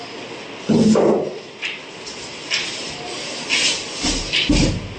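Foam packing and cardboard carton being handled as a boxed TV is unpacked: a loud scrape about a second in, light rustling and knocks, then dull thumps near the end as the TV is lifted out.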